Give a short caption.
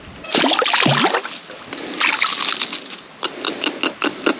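Small trevally splashing at the surface on a popper.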